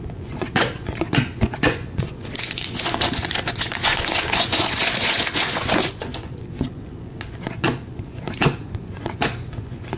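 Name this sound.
card pack wrapper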